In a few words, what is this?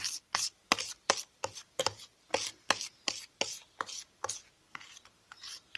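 spoon stirring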